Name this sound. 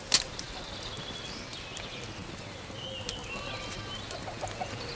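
outdoor ambience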